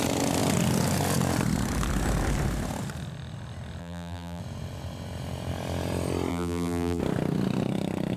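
Racing ride-on lawnmower engines running hard as the mowers go past. The engine sound drops off suddenly about two and a half seconds in and swells again near the end.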